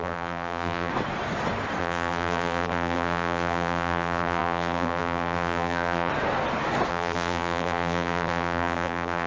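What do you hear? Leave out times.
Steady rolling noise of a long freight train of tank cars passing at low speed, blended with road traffic.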